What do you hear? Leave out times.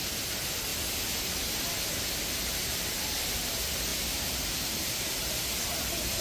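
Waterfall rushing: a steady hiss of falling water that grows gradually louder.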